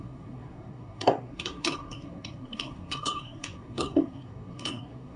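Metal spoon clinking against a glass tumbler while stirring yeast into lukewarm water: a run of about a dozen light, irregular clinks, starting about a second in and stopping shortly before the end.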